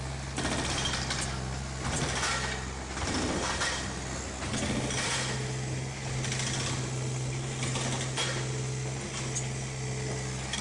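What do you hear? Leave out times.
Mini excavator's hydraulic breaker hammering concrete in repeated bursts of blows, over the steady running of the excavator's diesel engine. The hammering thins out in the last part, leaving mostly the engine.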